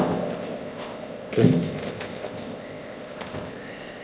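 Footfalls on a wooden gym floor as a person steps down off a folding chair and moves about: a sharp thump at the start, a duller one about a second and a half later, and a few light taps.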